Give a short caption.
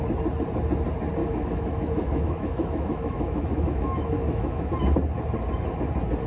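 A Taiwan Railways Chu-Kuang express coach running along the line: a steady rumble of wheels on the rails, with a few sharp clicks as the wheels cross rail joints.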